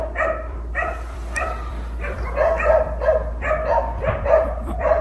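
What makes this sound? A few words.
dog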